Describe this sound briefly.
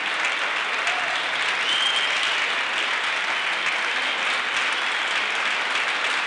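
Audience applauding steadily, with a few brief calls from the crowd.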